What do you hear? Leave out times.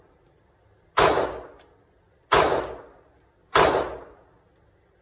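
Semi-automatic pistol fired in slow, steady strings at an indoor range, about seventeen shots.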